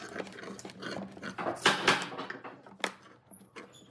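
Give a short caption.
Workbench handling sounds.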